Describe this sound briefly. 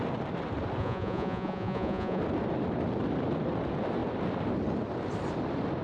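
Strong wind buffeting the microphone in a steady rush, over the wash of a churning, whitecapped sea.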